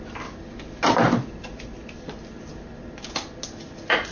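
Handling noise from cards and packaging on a desk: a sharp knock about a second in and another near the end, with a few light clicks between.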